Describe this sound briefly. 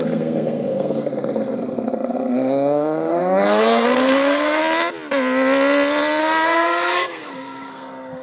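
Honda CBR250RR motorcycle engine, run with no exhaust, revving hard as the bike accelerates away.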